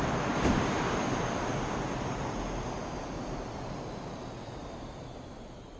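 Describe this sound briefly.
Dust collector running steadily.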